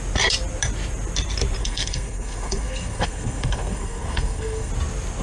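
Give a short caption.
Irregular light metallic clicks and taps of a spanner on the bolts of a metal base plate as they are being tightened.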